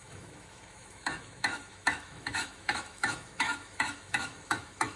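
Metal spatula scraping and knocking against a wok in quick stirring strokes, about three a second, starting about a second in, over a light sizzle of sliced tomatoes and chillies frying.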